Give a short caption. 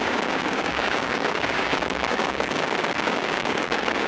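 Fireworks display at full intensity: a dense, unbroken barrage of bursts and crackling that merges into one steady din, with no single bang standing out.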